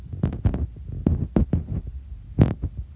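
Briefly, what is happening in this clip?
Irregular low thuds and knocks in quick succession.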